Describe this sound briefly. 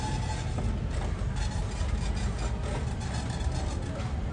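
Busy background noise of a street-front shop: a steady low rumble like traffic, with indistinct voices.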